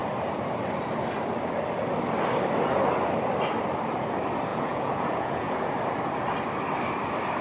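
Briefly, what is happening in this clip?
Steady hum of distant city traffic.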